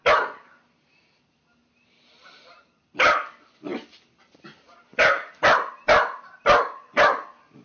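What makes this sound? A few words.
dog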